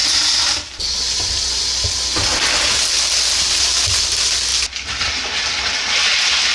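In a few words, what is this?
ice cubes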